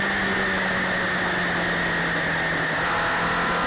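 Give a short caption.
Motorcycle sidecar rig's engine under way, its note climbing as it accelerates and dropping back at each gear change several times, over steady wind and road noise.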